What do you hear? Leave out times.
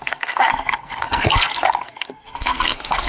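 Sea water sloshing and splashing around a camera held at the surface.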